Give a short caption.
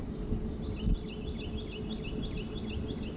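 Electric mobility scooter's drive motor humming steadily as it rolls along a paved street, with a few sharp knocks as it jolts over the pavement.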